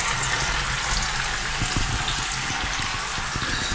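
King bolete mushroom slices frying in a pan: a steady sizzle with fine crackling.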